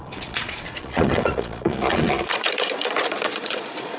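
Plastic scuttle trim panel being handled and pressed into place: a louder rubbing scrape about a second in, then a run of light plastic clicks and taps.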